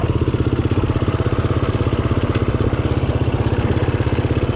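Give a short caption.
KTM off-road motorcycle engine being ridden, its revs rising and falling with the throttle.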